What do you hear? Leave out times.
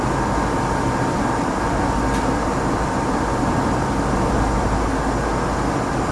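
Running sound inside a Tokyo Metro 8000-series chopper-controlled subway car.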